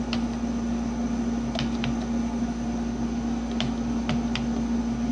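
Keys pressed one at a time on a Compaq LTE/286 laptop keyboard, about six separate clicks, over a steady low hum.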